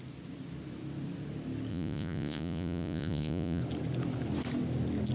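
Close-up chewing of a snack, with the crinkle and click of its plastic wrapper. Under it, a low hum grows steadily louder.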